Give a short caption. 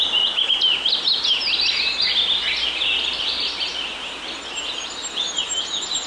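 Several small birds chirping and singing at once in fast, chattering phrases.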